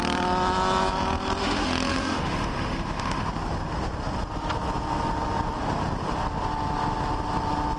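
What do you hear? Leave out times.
CCM R30 supermoto's 644cc Suzuki single-cylinder engine running under way, with wind noise on the microphone.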